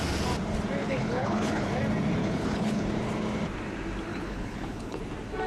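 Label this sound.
street traffic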